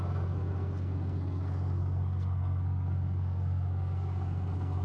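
Diesel engines of a long-range sportfishing boat running steadily underway: a loud, even low hum that does not change.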